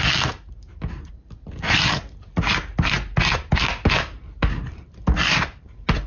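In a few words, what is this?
paint scraping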